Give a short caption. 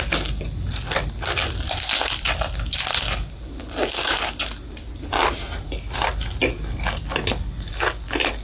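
Close-miked eating sounds.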